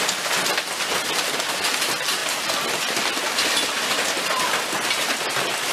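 Hail pelting down: a dense, steady clatter of many small hailstones striking cars and the ground.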